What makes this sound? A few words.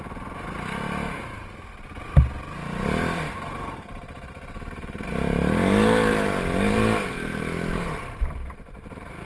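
dirt bike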